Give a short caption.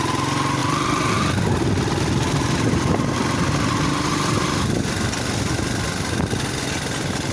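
Motorcycle engine running under way on a rough dirt track. The engine note rises and changes pitch several times as the throttle opens and the gears change.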